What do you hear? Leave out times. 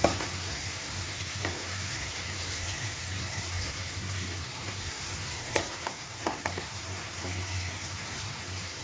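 Marinated chicken pieces sizzling as they hit hot oil in a kadhai, a steady frying hiss with a few sharp clicks of the spatula against the pan as the pieces are pushed in.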